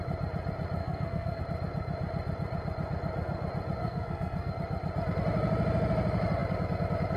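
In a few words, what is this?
motorcycle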